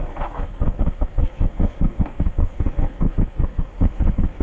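Rapid, regular low thumping, about six beats a second.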